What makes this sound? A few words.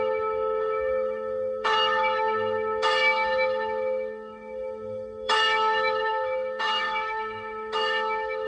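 church bell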